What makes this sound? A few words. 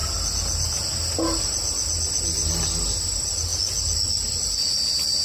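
insects, rooster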